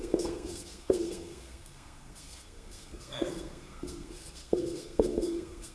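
Writing by hand: a run of separate strokes, each starting suddenly, as a table is drawn out.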